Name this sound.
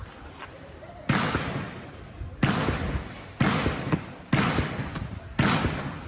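fireworks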